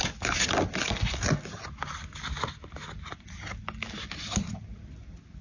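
Tarot cards being handled and shuffled: a quick run of snaps and rustles for about a second and a half, then a few scattered single clicks.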